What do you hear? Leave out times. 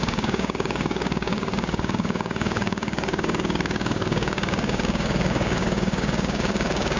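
A helicopter running on the ground, a loud, steady noise that holds the same pitch throughout.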